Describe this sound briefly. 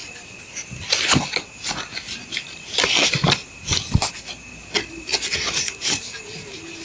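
Paper and cardstock rustling and scraping as a handmade greeting card's folded flaps are handled, opened and folded back, in faint, irregular bursts with a few small clicks.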